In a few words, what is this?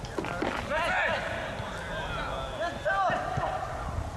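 football players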